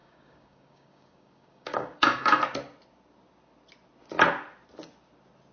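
Small metal scissors being handled and snipping yarn to finish off a crochet piece. There is a quick cluster of sharp clicks about two seconds in and a single louder click about four and a half seconds in.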